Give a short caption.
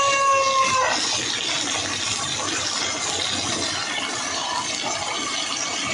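Squid chilli simmering in an aluminium kadai over a wood fire, a steady sizzling hiss.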